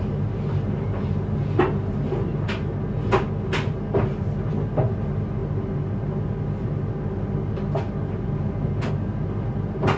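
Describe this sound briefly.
Scattered light clicks and taps, about a dozen at irregular moments, from a plastic modelling tool and fingers working fondant on a craft mat. Under them runs a steady low hum.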